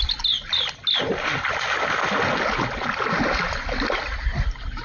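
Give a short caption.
A bird calling in quick runs of short, repeated chirps over a low wind rumble.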